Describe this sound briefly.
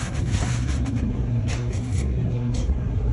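Soft, intermittent scratchy rustling over a low steady hum.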